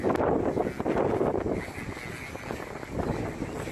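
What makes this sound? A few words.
wind noise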